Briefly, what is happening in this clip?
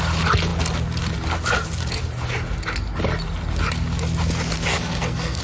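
A dog panting and making short sounds while it grabs and tugs on a toy, over a steady low hum.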